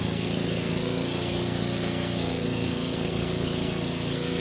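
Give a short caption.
An engine running steadily, its pitch dipping and rising a little a few times, over a steady hiss of water spraying from a hose.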